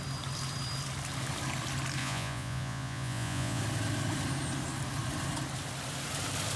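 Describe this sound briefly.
4x4 truck engine running at low revs: a steady low drone whose pitch shifts a little a few times.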